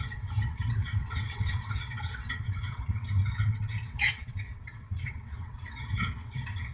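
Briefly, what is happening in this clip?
Wire whisk stirring a liquid mixture in a metal saucepan: light, irregular clinks and scrapes of the wires against the pan, over a steady low hum.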